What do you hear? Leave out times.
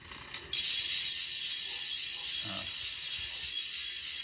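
Cinema BMX cassette hub freewheeling as the rear wheel spins: its four pawls, under a single round spring, clicking over the ratchet of the 9-tooth driver.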